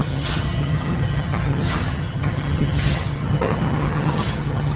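Fire engine idling with a steady low hum, with short bursts of hiss recurring about every second and a half.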